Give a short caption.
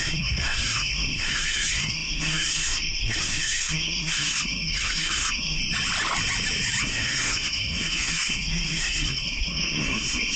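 Night insect chorus: crickets keep up a steady high trill throughout.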